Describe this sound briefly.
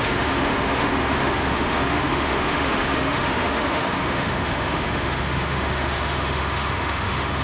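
Farm tractor engine idling steadily.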